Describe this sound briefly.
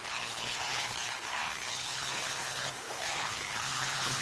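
Hillclimb racing motorcycle engine at full throttle as it climbs a steep dirt hill, its revs rising and falling over and over.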